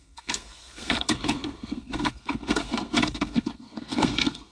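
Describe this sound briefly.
Hard plastic centre-console trim of a Ford Explorer being handled and fitted back into place: an irregular run of clicks, knocks and rattles.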